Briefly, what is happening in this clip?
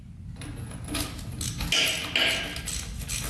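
Metal hand tools and small parts clinking and rattling in a string of sharp irregular clicks, with a few short scrapes, as the 1986 Honda CR125's engine is opened to drain and check its oil. A steady low rumble runs underneath.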